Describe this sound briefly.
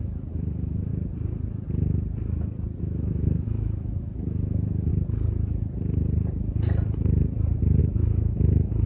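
A Munchkin cat purring steadily close to the microphone.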